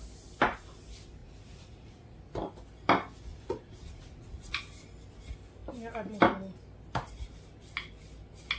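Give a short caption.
Scattered knocks and taps of kitchen work on a hard surface, about a dozen spread out.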